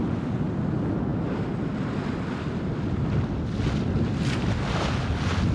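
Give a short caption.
Wind buffeting the microphone over water rushing along a sailing yacht's hull as it sails upwind in a fresh breeze.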